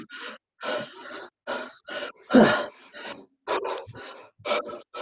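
A person breathing hard and grunting in short bursts of effort during lunges, heard through a video call's microphone that cuts to silence between them.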